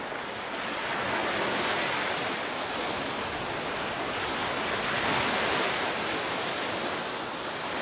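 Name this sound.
sea waves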